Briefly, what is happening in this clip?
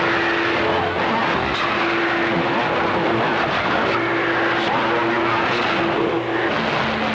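CB radio receiving on channel 6 (27.025 MHz).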